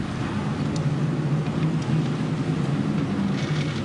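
Typhoon wind and heavy rain: a steady low rumble, with a few faint taps of drops.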